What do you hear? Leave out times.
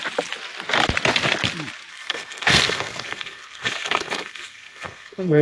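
A pole-mounted harvesting chisel striking and cutting at the base of a fruit bunch on a young oil palm.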